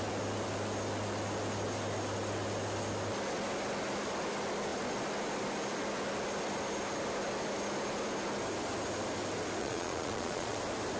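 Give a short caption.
Steady cabin noise inside a WC-130J Hercules turboprop in flight: an even rush of engine and airflow noise with a low steady hum underneath.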